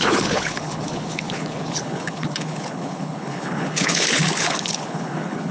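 Water sloshing and splashing beside a canoe as a hooked chain pickerel is brought in, with scattered knocks and clicks; a louder splashing stretch comes about three and a half seconds in.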